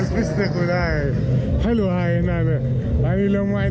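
A man's voice, loud and close, in long drawn-out phrases over a steady low hum.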